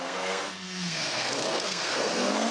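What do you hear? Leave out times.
Historic rally car engines at full throttle through a tight tarmac bend.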